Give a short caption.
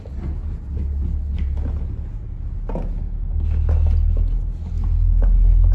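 Bench work on a small engine.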